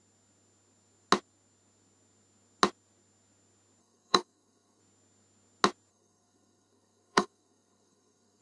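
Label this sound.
metronome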